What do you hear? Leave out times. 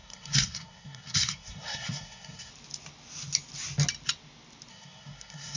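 Cardboard and blue painter's tape of a card mailer being cut, pried and peeled apart with a utility knife: scattered clicks, scrapes and crackles.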